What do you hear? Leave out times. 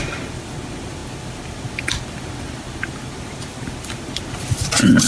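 Card stock being handled and pressed down by hand onto a card base: a few faint, sharp clicks of card and fingers against the mat.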